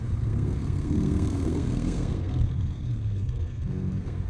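Small motorcycle engine running while riding along a street, with wind noise on the microphone.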